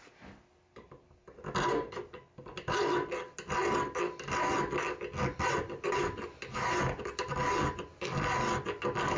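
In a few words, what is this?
metal file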